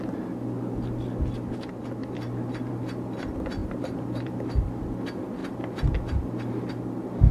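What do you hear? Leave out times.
Wood pellets rattling in a hand-shaken stainless steel rod basket, with scattered sharp clicks as pellets drop through the openings into a plastic tub below.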